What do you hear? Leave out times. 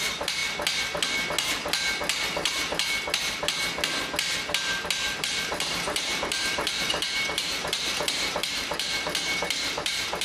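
Mechanical power hammer's ram striking a spring-loaded forging die on a red-hot billet, in a steady run of rapid metal-on-metal blows. The newly made die is being tested.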